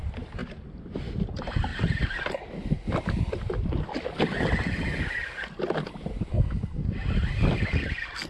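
Spinning reel being cranked in short bursts of winding while reeling in a hooked fish, over heavy wind buffeting on the microphone and water lapping.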